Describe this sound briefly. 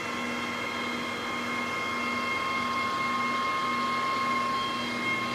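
Precision Matthews TL1640 gear-head lathe running with the chuck spinning, a steady high gear whine.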